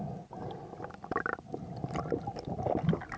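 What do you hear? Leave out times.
Underwater water noise around the camera: gurgling and rumbling.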